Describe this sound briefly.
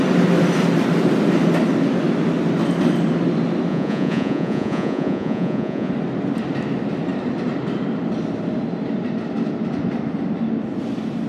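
R211A subway train pulling out of an underground station platform and running away into the tunnel.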